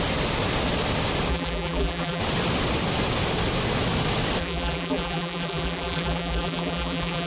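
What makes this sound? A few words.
waterfall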